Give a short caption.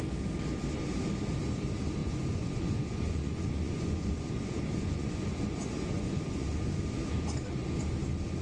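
Cabin noise of a Boeing 777-200ER taxiing: a steady low rumble from the engines and the wheels rolling over the taxiway, with a thin steady whine above it.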